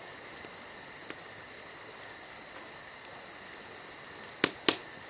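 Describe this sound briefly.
Crickets chirping in a steady, fast-pulsing high trill, with a few faint clicks.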